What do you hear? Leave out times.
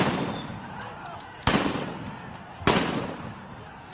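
Police firearms firing: about a dozen loud, sharp reports at irregular intervals, each with an echoing tail, over voices in the background.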